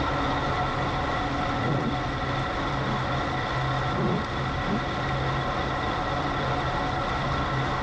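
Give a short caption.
Steady road and wind noise of a moving road-bike ride.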